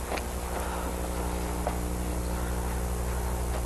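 Steady low electrical hum on the recording, with a couple of faint short sounds and no clear voices.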